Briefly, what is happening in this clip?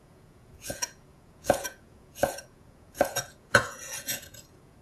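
A kitchen knife slicing green beans on a wooden cutting board.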